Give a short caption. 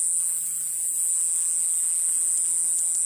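Pseudorhynchus japonicus, a large conehead katydid, singing close by.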